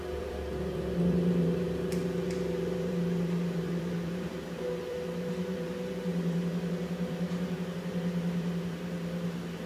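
Steady electrical mains hum from the high-current supply driving the two wires. It grows louder about half a second in as heavy current starts to flow through them, with two faint clicks about one and a half seconds in.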